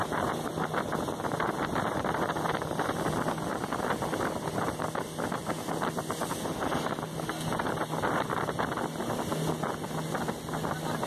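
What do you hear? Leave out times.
Open launch's outboard motor running steadily at speed, a low drone under the rush of water along the hull, with wind buffeting the microphone throughout.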